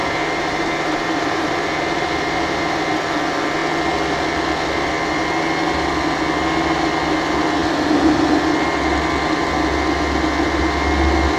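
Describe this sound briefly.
Paramotor engine and propeller running steadily in flight, a constant drone.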